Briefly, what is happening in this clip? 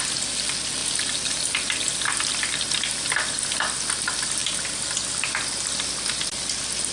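Jamaican fried dumplings deep-frying in the oil of a DeLonghi Roto deep fryer.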